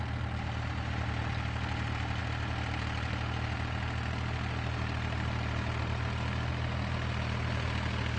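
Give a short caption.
David Brown 885 tractor's three-cylinder diesel engine running steadily while driving a Howard Rotavator through maize stubble, growing a little louder as it comes close.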